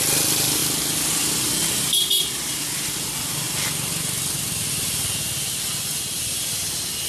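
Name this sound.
traffic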